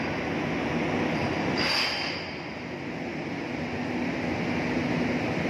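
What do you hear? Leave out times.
Steady engine noise of a terminal tractor running while it moves cargo trailers across a ro-ro ship's steel deck, with a steady low hum.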